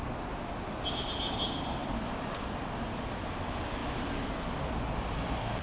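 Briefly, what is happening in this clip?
Steady road traffic noise, a low rumble that runs through the whole stretch.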